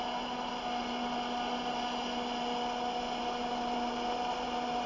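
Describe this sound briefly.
Claas Jaguar forage harvester chopping maize, with the tractor hauling the silage trailer alongside: a steady machine drone with a steady high whine.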